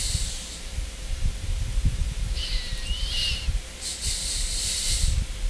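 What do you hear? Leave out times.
A person breathing close to the microphone: a series of hissy breaths, some carrying a thin whistling tone, over a low uneven rumble.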